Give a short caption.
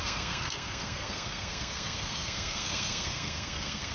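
Motorcycle engine idling close by, with other vehicle engines running around it in slow, stop-and-go traffic: a steady low rumble.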